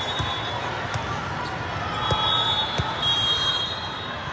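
Volleyballs being hit and bouncing in a large hall full of courts: sharp thuds about once a second over a steady din of chatter. A whistle sounds for about a second and a half in the middle.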